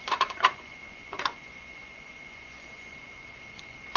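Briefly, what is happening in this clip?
Small clicks and taps of hand-fitted hardware as rubber standoffs are pushed onto the CPU cooler backplate's mounting bolts around the socket.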